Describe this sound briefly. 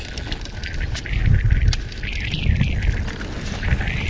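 A Rocky Mountain electric mountain bike ridden downhill on a rough dirt trail: tyres rolling over dirt and roots under a steady rumble of wind buffeting the microphone, with frequent rattles and knocks from the bike over bumps.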